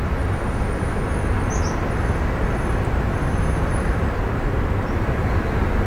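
Steady outdoor ambience: a low rumble and hiss of distant city traffic, with a brief high chirp about two seconds in.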